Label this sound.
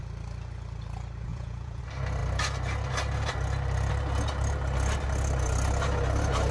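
tractor engine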